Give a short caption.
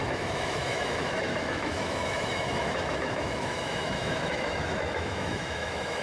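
Freight train's double-stacked container and car-carrier wagons rolling past: steel wheels on the rails making a steady loud rumble and clatter.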